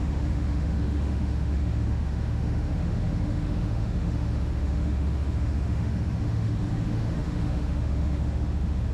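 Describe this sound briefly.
Fishing boat's engines running steadily at cruising speed, a loud, even low drone, mixed with the rushing of the wake.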